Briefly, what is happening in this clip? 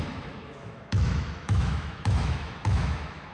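A basketball being dribbled on an indoor court: five bounces.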